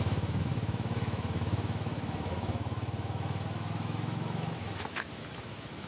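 A small motor-vehicle engine, like a motorbike's, running steadily and fading out about four and a half seconds in, then one short sharp squeak.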